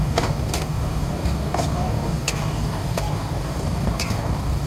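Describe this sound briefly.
Metal spatula clinking and scraping against a steel wok while stir-frying.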